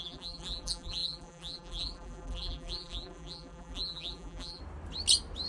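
Canary fledglings begging for food as their mother feeds them: a quick, steady series of short high chirps, several a second, with one louder sharp chirp near the end.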